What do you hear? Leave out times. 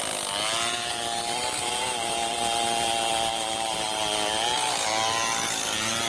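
Two-stroke petrol chainsaw ripping a coconut palm log lengthwise, its engine pitch repeatedly dipping under load and recovering.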